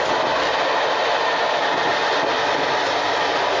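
Steady running noise of a moving passenger train, heard from inside a sleeper compartment: an even rush of wheels on rail and carriage noise.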